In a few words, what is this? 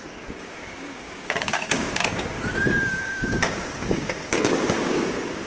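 fireworks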